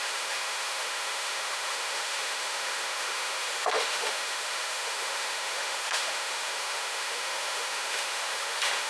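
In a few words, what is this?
stream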